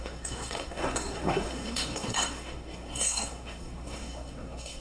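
Spoon clinking and scraping against a plate in irregular light strokes, with a couple of sharper clinks in the first half.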